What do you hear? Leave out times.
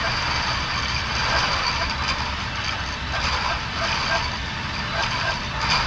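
Steady low machine hum under a constant murmur of many distant voices, echoing in a large hall.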